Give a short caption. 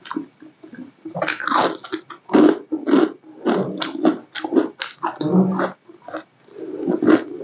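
Close-miked chewing and lip-smacking of a person eating rice and fried battered vegetables by hand.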